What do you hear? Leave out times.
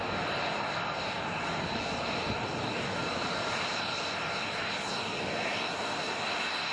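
F-35B jet in vertical take-off and landing mode, its F135 engine and lift fan running at high power: a steady roar with a thin high whine over it.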